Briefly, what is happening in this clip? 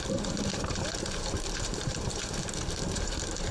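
Underwater reef noise.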